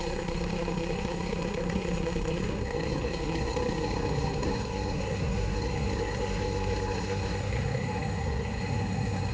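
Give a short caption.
Small gas-fired free-piston Stirling engine running with a steady hum at a fixed pitch over a faint hiss, while generating electricity.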